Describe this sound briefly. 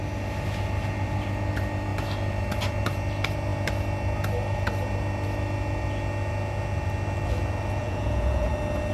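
Hydraulic hose crimping machine running, its electric motor and hydraulic pump humming steadily as the dies press a fitting onto a hose.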